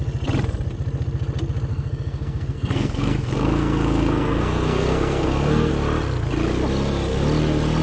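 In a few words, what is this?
ATV engine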